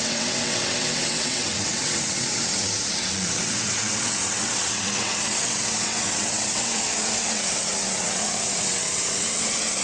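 John Deere 4320 pro stock pulling tractor's turbocharged diesel engine running flat out under load as it drags the weight sled. The engine note holds loud and steady, with a strong hiss over it.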